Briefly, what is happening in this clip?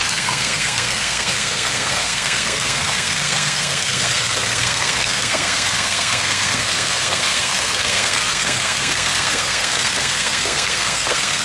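Small backyard pond waterfall, water spilling over rocks into the pond with a steady splashing rush.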